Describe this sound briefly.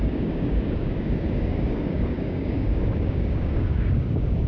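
Ocean surf breaking on the shore in a steady wash, with wind buffeting the microphone in a low rumble.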